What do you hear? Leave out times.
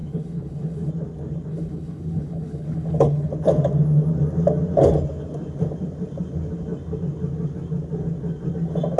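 Electric tram running slowly along the track: a steady low hum.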